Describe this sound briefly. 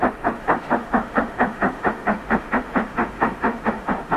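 LMS Princess Coronation class Pacific steam locomotive 46233 Duchess of Sutherland working under steam.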